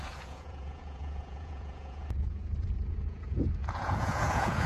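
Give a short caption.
Car tyre rolling over and crushing dry food.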